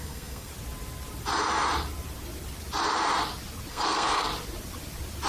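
A person breathing heavily: four separate breaths, each about half a second long, with short pauses between them.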